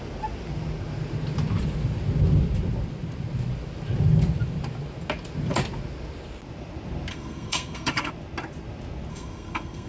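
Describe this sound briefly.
Scattered sharp clicks and light knocks of a seat-back tray table and its latch being handled, over the low running rumble of a Railjet train carriage in motion.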